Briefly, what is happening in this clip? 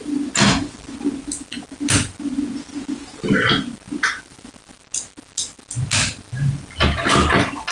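Plastic K'nex rods and connectors being snapped together by hand.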